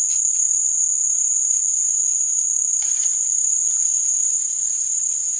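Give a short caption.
A chorus of insects, likely crickets, making one steady, unbroken high-pitched shrill, with a couple of faint clicks over it.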